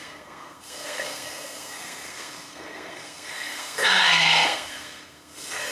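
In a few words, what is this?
breathing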